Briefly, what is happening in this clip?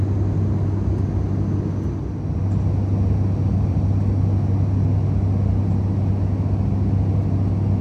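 Steady drone of an ATR 72-600's turboprop engines and propellers heard inside the cabin in flight.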